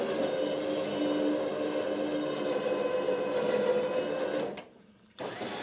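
A vehicle engine runs steadily under load while towing a log trailer. The sound cuts out abruptly about four and a half seconds in, then comes back quieter near the end.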